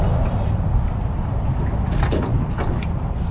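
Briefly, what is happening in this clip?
Steady low rumble of interstate highway traffic running close by.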